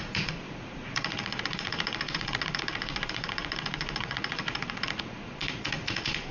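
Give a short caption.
Akko PC75B Plus mechanical keyboard with Akko CS Jelly Black linear switches and PBT double-shot ASA-profile keycaps being typed on: fast runs of keystrokes broken by short pauses. The case is dampened with silicone foam in the bottom case, a switch pad and PCB foam.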